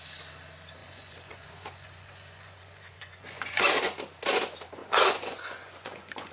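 Low steady hum, then, about three and a half seconds in, several loud bursts of metal-on-metal scraping and clanking as hand tools work at the cast iron exhaust manifold of a 3800 V6.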